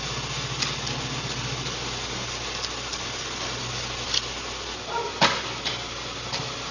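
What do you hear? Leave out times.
Butchering a large tuna on a wet floor.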